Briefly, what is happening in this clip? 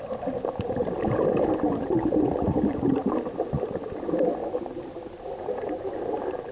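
Muffled underwater bubbling and water noise heard through an action camera's waterproof housing.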